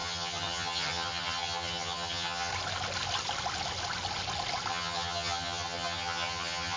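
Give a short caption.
Water from a small garden waterfall trickling steadily over stone ledges.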